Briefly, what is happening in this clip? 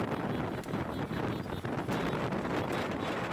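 Wind rushing over the microphone of a phone riding on a moving motorcycle, loud and steady, with motorcycle engine noise underneath and a few sharp knocks.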